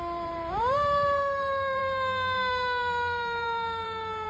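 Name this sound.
fire engine siren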